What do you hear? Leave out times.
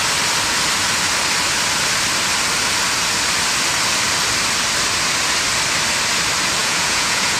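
Small multi-strand waterfall pouring over a rock ledge into a pool: a steady, unbroken hiss and rush of falling, splashing water.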